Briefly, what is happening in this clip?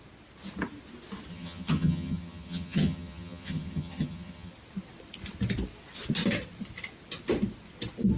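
Golden retriever puppy pawing at a mirrored sliding closet door: irregular clusters of light taps, knocks and clicks from its paws and claws on the glass, the door frame and the hardwood floor.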